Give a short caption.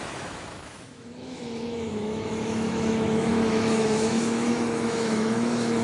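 Competition pulling tractors' engines running at high revs under load as they drag a weight-transfer sled, the pitch wavering with a steady high whine above the engine note.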